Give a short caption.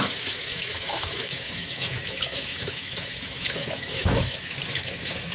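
Kitchen tap running steadily into a stainless steel sink as dishes are washed by hand, with occasional sharp knocks and clatters of dishes and a plastic container against the sink.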